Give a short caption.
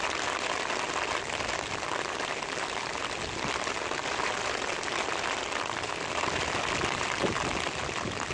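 Heavy rain hissing steadily on the road and cars. Over the rain, the level crossing's pulsing high-pitched warning alarm sounds while the barriers lower.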